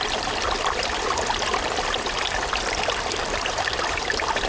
Soundscapes > Nature
MGRec-04 BROOKE - TRICKLING MS CHARLEVOIX
Small stream in Charlevoix, Quebec, Canada. RSM-191, SoundDevice 722.